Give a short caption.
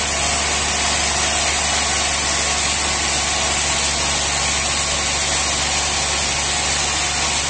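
Band sawmill running and sawing a trembesi (rain tree) slab: a steady machine noise with a constant high hiss over a low hum.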